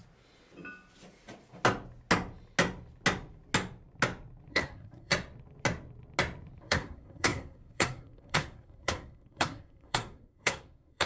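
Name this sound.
hammer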